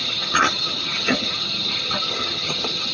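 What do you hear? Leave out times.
Steady high chorus of night crickets.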